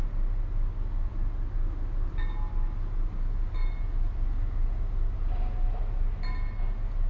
Eckernförder Str., Kiel, Deutschland - Level crossing
Level crossing at night with a crossing train: warning bells and lowering gates, train passes by, gates open, sporadic traffic on the street, flag poles clattering in the wind, some collected rain drops falling on the leaves of a tree. Binaural recording, Zoom F4 recorder, Soundman OKM II Klassik microphone